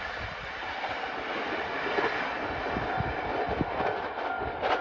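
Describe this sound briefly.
A train running through the station at speed and fading as it goes: a falling rumble with irregular wheel knocks over the rail joints.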